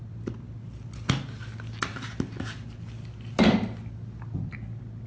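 Gloved hands handling water test strips, glass jars and the strip bottle on a table: scattered small clicks and rustles, with one louder knock about three and a half seconds in, over a faint steady hum.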